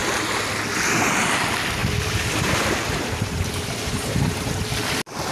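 Wind buffeting the microphone outdoors: a steady rushing noise with irregular low gusts, cutting out for an instant near the end.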